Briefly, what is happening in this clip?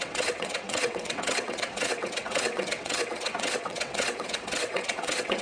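Adler 267 industrial walking-foot sewing machine stitching steadily, a rapid, even clatter of needle bar, feed and rotary hook.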